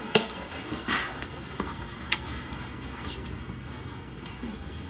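A quiet stretch of low, steady room hum with a few faint, scattered clicks and short scrapes.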